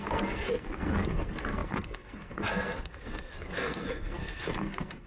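Mountain biker breathing hard in repeated gasps under effort, over the clatter and clicks of the bike's tyres and drivetrain on rock.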